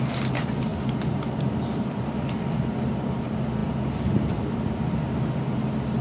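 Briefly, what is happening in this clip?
Steady low hum of street traffic, with a few faint clicks.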